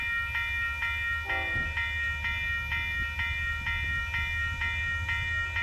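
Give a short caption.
Approaching Union Pacific diesel locomotives sounding their air horn.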